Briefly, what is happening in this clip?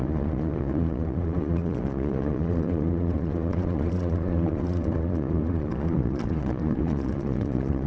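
A car driving steadily along a country road: a steady low engine hum and tyre and road noise.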